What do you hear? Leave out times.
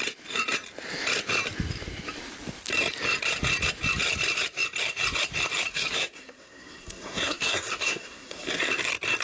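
Hand saw cutting through wood with quick back-and-forth rasping strokes, in bouts broken by a couple of short pauses.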